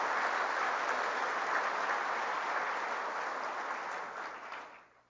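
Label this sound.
crowd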